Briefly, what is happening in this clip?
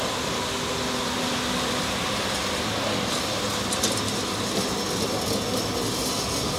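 Hannover Stadtbahn TW 6000 light-rail cars running on the tracks.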